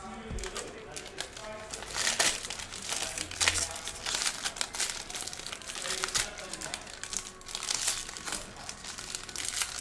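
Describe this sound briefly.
Foil trading-card pack wrappers crinkling and tearing as they are ripped open by hand, in a long run of sharp crackles.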